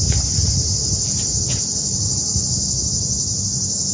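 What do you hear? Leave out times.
Steady, high-pitched chorus of insects.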